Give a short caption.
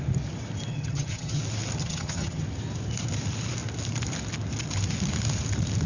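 Bare hands crushing dry, crumbly clumps of cement and sand: a steady crackle of grains breaking, with dry powder and crumbs trickling out between the fingers.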